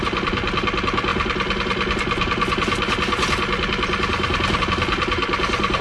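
A boat's engine idling steadily, an even hum with a fast regular pulse.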